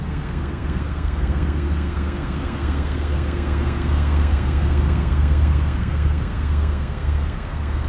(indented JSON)
{
  "title": "Hancock, MD, USA - Sideling Hill Information Center",
  "date": "2012-08-17 17:17:00",
  "description": "Sideling Hill Information Center\nTraveling west on a foggy day",
  "latitude": "39.72",
  "longitude": "-78.28",
  "altitude": "374",
  "timezone": "America/New_York"
}